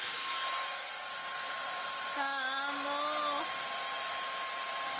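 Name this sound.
hair dryer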